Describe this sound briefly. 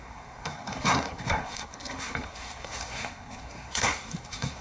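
Irregular clicks and knocks of hand tools against a mower deck chute's spring and shaft as the vice grips are worked to relieve the spring tension.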